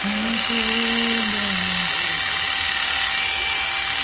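Electric hair clippers buzzing steadily as they fade the side of a short haircut with a number one guard. A brief low hummed note falls slowly in pitch from about half a second in.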